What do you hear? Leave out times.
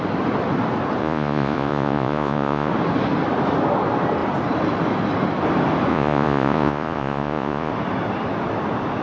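Steady, even rumble of city traffic and urban noise heard from high above, with no single distinct vehicle.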